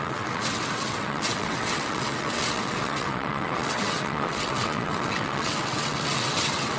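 Shinkansen train running, heard from inside the passenger car: a steady rumble and rush of wheels and air, with short high hisses at uneven intervals.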